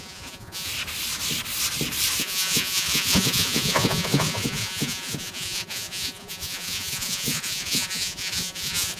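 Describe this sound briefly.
Walnut gel stain being rubbed over a wood veneer cabinet top by hand with an applicator cloth: a steady, rhythmic scrubbing of cloth on wood.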